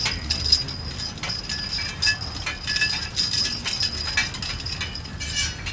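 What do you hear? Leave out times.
Jingling and clinking of a draft-horse team's harness and chains as three horses walk pulling a horse-drawn riding implement: an uneven run of metallic clinks with a light ringing tone.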